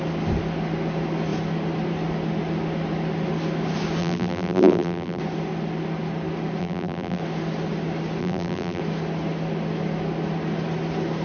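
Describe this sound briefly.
Steady hum of a running electric fan or blower.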